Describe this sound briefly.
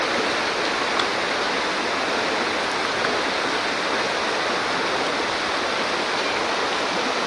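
Steady rush of flowing river water, unchanging throughout.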